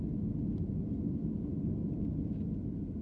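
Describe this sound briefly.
Boeing 737 heard from inside the cabin while it rolls on the ground.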